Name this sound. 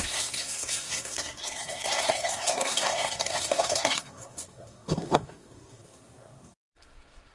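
pouring water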